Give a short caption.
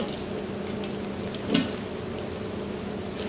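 Silicone spatula stirring and turning cooked rice and chicken in a stainless-steel Instant Pot inner pot: soft squishing scrapes with a few knocks of the spatula against the pot.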